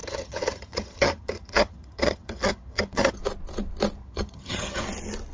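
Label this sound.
utility knife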